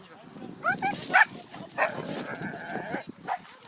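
Dogs in a pack barking and calling, with short rising yelps about a second in and a longer held cry from about two to three seconds in.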